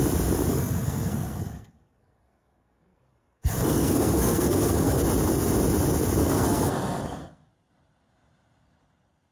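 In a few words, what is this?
balloon burner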